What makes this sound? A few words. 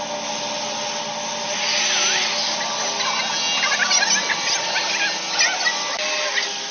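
wood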